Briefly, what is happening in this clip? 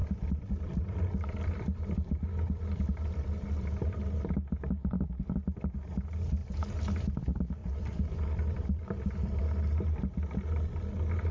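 Wind rumbling and buffeting the microphone of a camera mounted on a moving bicycle, a steady low rumble with rough flutter and crackle.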